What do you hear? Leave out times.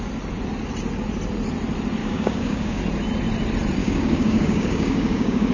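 Road traffic on a city street.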